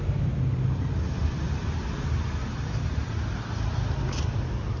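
Low, steady rumble of slow-moving car traffic at street pace, slightly louder in the first second.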